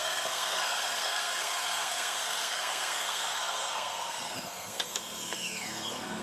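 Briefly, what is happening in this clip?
Cordless power drill boring into a bamboo knife handle, the motor's whine wavering in pitch as the bit bites into the wood.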